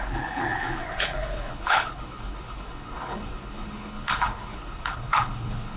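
Sharp plastic clicks, about seven scattered over a few seconds, from buttons and sticks on a Holy Stone HS650 drone's handheld remote controller being pressed.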